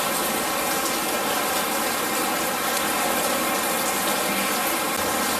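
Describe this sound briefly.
Man-made indoor rain from an art installation: a steady rush of water falling onto a corrugated-metal shack and a wet floor.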